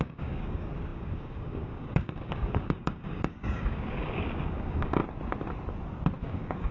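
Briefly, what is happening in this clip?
Fireworks display: a dense, continuous barrage of aerial shell bursts, many sharp bangs and crackles close together.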